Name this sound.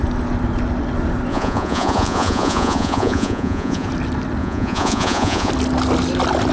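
water splash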